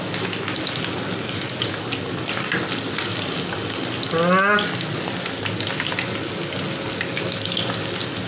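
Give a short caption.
Breaded turkey breast pieces shallow-frying in hot oil in a pan: steady sizzling with many small crackles and spits of oil.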